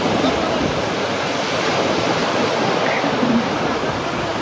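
Small sea waves breaking and washing in the shallows, a steady rushing surf.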